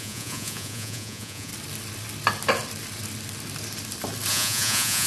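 Spicy seafood curry simmering and sizzling in a wok, a steady hiss with two short knocks about two and a half seconds in. Near the end the hiss grows louder as a wooden spatula stirs the curry.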